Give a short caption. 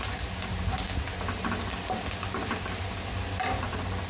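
Wooden spatula stirring and scraping through garlic, bird's eye chillies and curry leaves frying in butter in a nonstick wok, with a light sizzle and many small scrapes and taps against the pan.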